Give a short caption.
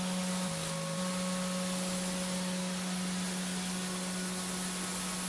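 CNC cutting machine's spindle running with a steady hum, over a constant hiss of cutting and air.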